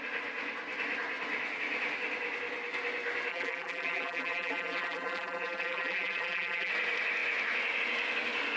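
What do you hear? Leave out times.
Lionel O-gauge model trains running on three-rail track, including the Legacy #1062 Mikado steam locomotive: a steady mechanical whir and clatter of wheels and motors.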